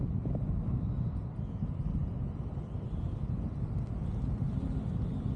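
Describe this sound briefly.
Airflow buffeting the camera's microphone during tandem paraglider flight: a steady low rumble that swells and eases.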